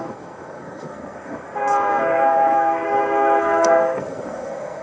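Diesel freight locomotive's air horn: a short blast, then a longer, louder blast about a second in, over the steady rumble of the approaching train.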